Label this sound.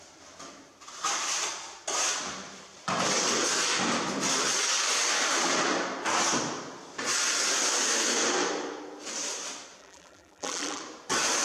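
trowel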